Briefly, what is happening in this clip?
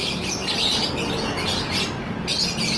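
Many caged lovebirds chirping together in a dense, continuous chorus of rapid high calls.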